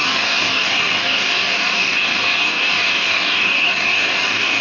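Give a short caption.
Blaw-Knox asphalt paver's engine running steadily at close range as it lays asphalt, with the tipper truck feeding its hopper.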